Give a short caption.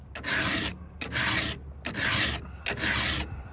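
Round chainsaw file being pushed by hand across a chain's cutter tooth to sharpen it.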